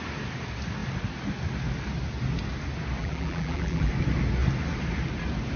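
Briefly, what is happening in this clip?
Steady monsoon rain falling on a wet concrete courtyard.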